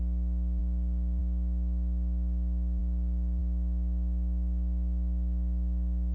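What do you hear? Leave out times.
Steady electrical mains hum, a low drone with higher tones stacked above it, unchanging throughout, with no game sound beneath it.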